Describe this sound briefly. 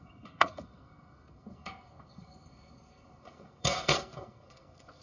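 Clatter of camp cooking gear handled on a wooden tailgate deck.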